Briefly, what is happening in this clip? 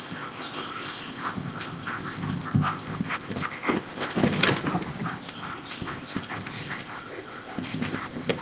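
German shepherd dogs at play, making dog noises with irregular scuffling and knocks.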